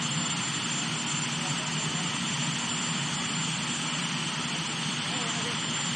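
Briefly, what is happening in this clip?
Helicopter turbine engines running on the ground.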